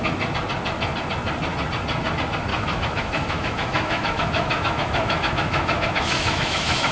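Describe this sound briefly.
Exmoor-built 12¼-inch gauge miniature steam locomotive approaching, its exhaust beating in a quick, even rhythm that grows slightly louder as it comes closer.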